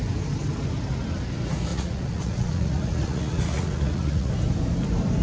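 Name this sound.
vehicle engine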